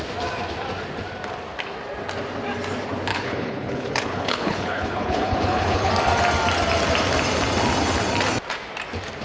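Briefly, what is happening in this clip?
Ice hockey arena game sound.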